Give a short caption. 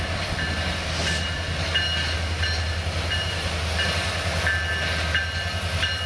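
Union Pacific freight train's lead diesel locomotives approaching and rolling slowly past, engines rumbling under a steadily ringing locomotive bell.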